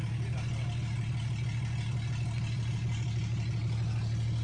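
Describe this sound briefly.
Jeep Cherokee 4.0-litre straight-six engine idling while it warms up. The note is loud, low and steady, with no revving.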